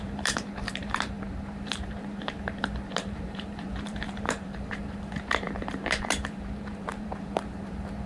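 Rabbit gnawing and crunching a dried papaya stem: irregular, sharp crunches and snaps, a few louder ones among many soft ones, over a faint steady hum.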